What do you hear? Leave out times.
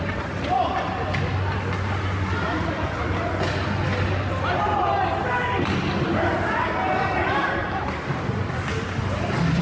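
Ice hockey rink ambience during play: spectators' voices talking in the background, with scattered sharp clacks and knocks of sticks, puck and boards over a steady low hum.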